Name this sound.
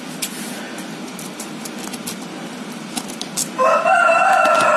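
rooster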